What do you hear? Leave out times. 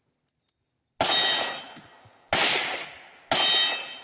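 Handgun shots fired in a practical-shooting string.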